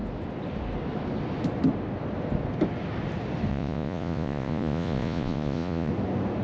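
Steady outdoor background noise, with a few light clicks and knocks as hands work a motorcycle's ratchet tie-down strap, and a louder knock at the very end.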